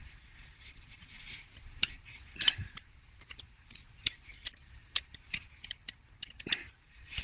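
Steel tools clicking and scraping against each other and the metal of the cylinder head as a Land Rover Td5 unit injector is levered upward with an Allen key hooked under it: a string of small sharp metallic clicks, the sharpest about two and a half seconds in.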